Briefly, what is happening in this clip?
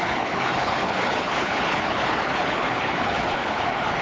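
Road traffic noise from a convoy of heavy lorries approaching along a motorway.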